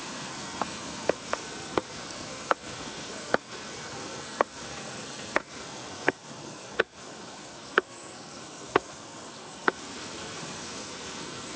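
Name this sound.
knife chopping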